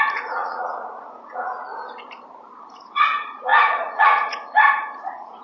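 A dog barking: a bark at the start, another about one and a half seconds in, then four quick barks about half a second apart.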